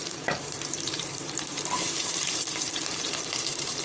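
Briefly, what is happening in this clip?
Sliced onions sizzling in hot oil in a pressure cooker as they are sautéed, with a steady frying hiss.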